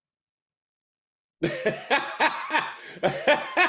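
Dead silence for about a second and a half, then a man laughs heartily, a quick run of 'ha' pulses about three a second.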